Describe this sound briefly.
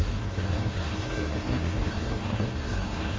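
Freight train of tank cars rolling past: a steady rumble of steel wheels on the rails, with a faint steady high tone and an occasional click.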